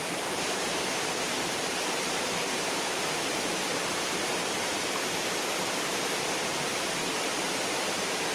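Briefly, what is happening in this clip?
Steady rushing of river water, an even hiss with no change.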